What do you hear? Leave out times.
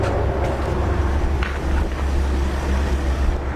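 Steady low rumble of city street noise, with a few scattered clicks and knocks.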